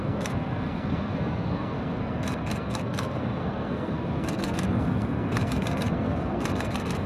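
Steady wash of wind and ocean surf noise, broken by bursts of rapid camera shutter clicks, three to five at a time, several times over.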